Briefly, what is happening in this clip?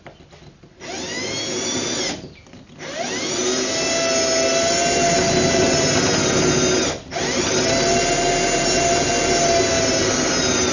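Cordless drill running in long bursts in sheet metal, spinning up at each start.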